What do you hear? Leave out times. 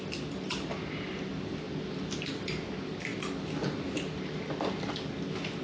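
Boiled crawfish and crab shells being cracked and picked apart by hand, with scattered small clicks, crackles and wet eating sounds over a steady low hum.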